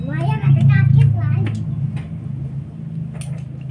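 A steady low hum runs throughout, loudest about a second in, with indistinct voices over it early on and a few light clicks in the second half.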